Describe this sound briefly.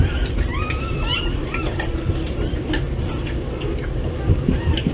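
Newborn mastiff puppies squealing.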